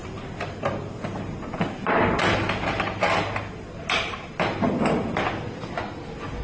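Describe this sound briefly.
Irregular clicks and knocks of plastic pens and a metal pencil box being handled and set in place while a rubber band is stretched over them.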